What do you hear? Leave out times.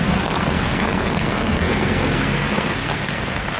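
Steady spring rain pattering on concrete and around the yard, with many individual drops ticking.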